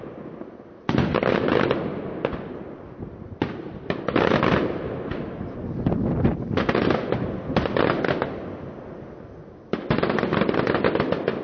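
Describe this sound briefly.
Daytime aerial fireworks display.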